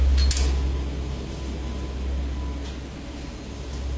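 Backdrop stand's metal crossbar being set onto the stand's top bolt and the knob screwed down by hand: a light knock about half a second in and a click near the end, over a steady low hum.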